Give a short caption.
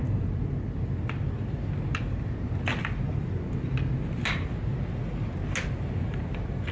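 Aluminium poles of a folding camping chair frame clicking and clacking as the sections are unfolded and snapped into place. Irregular sharp clicks throughout.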